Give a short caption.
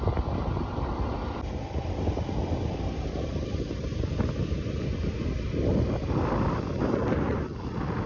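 Wind buffeting the microphone over the rumble of a vehicle travelling along the road.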